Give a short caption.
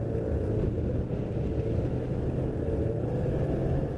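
Snowmobile engine running at trail speed, heard close up from the rider's seat.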